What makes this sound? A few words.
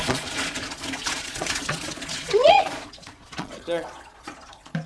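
pouring water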